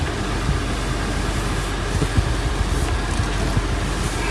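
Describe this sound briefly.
Car on the move: a steady low road and engine rumble, with a few light knocks and bumps.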